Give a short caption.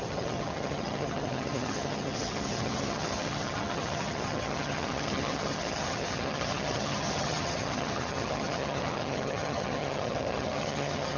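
Helicopter engine and rotor running steadily as it sets down on the ground.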